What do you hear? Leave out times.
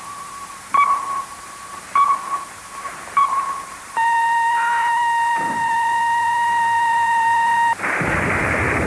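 ASDIC sonar pings.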